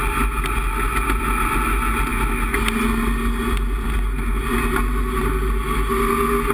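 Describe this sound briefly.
Datsun 260Z race car's straight-six engine heard from inside the cockpit at racing speed.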